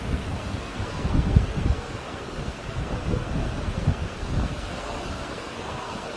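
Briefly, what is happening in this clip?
Steady outdoor hiss from a stadium with no crowd.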